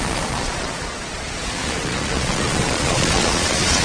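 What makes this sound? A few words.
sea waves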